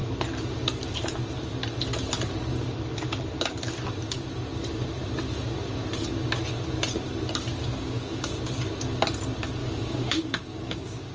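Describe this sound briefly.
Hands mixing marinated raw chicken wings in a plastic container: irregular clicks and knocks as wings and fingers hit the plastic, over a steady low hum.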